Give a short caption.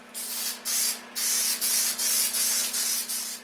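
Aerosol can of spray adhesive hissing.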